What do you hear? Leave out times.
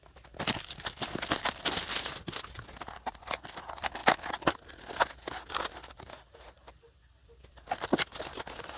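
Cardboard booster-pack box being torn and pried open by hand.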